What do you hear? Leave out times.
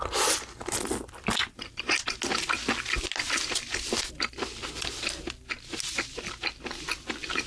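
Cooked king crab shell being cracked and pulled apart by gloved hands.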